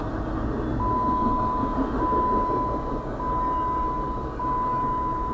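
Norfolk Southern intermodal freight train rolling past, a steady low rumble of cars on the rails heard from inside a vehicle. From about half a second in, a steady high beep repeats about once a second over it, with a single click just before.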